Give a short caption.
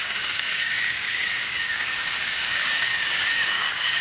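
Battery-powered Trackmaster toy train running on plastic track.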